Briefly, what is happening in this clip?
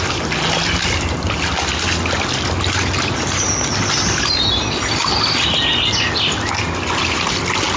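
Italian Spinone dogs wading through a shallow stream, their paws splashing in the running water, which trickles throughout.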